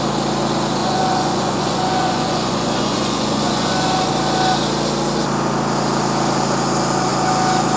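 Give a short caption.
Wood-Mizer LT15 WIDE portable band sawmill running steadily, its band blade cutting through a small eastern red cedar log.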